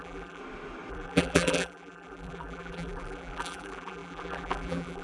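Cutlery clattering as a fork is fetched: a loud burst of metal clinks and knocks about a second in, then a few lighter clicks.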